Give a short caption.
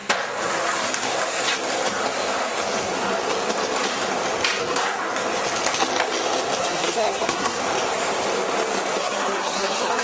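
Skateboard wheels rolling steadily on concrete, with sharp board knocks from pops and landings.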